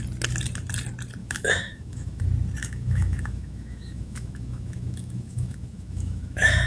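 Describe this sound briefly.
Small clicks and crunchy scrapes of metal pliers working a hook out of a caught fish's mouth.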